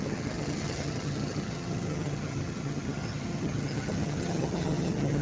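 A vehicle engine running steadily with street traffic noise, a dense low rumble.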